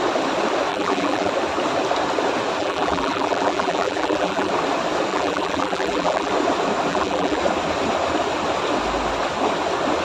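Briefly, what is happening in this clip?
Small rocky stream rushing steadily over a low cascade of rocks.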